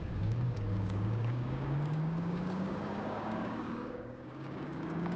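Car engine accelerating hard. Its pitch climbs steadily, drops at a gear change about three and a half seconds in, then climbs again in the next gear.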